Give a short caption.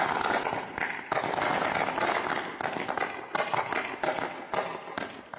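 Electrical arcing from a live power cable lying on the street as it burns and throws sparks: continuous rapid crackling and popping, uneven in strength.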